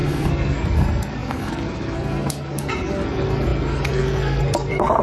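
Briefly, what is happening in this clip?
A steady engine drone from a motor running.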